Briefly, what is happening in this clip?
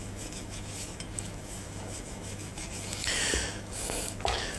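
Knife slicing through seared duck breast onto a wooden chopping board.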